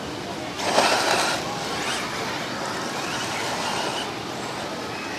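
Electric 4WD RC buggy with slipper clutch and spur gear drivetrain whirring as it accelerates and drives across grass, with a short loud rush about half a second in.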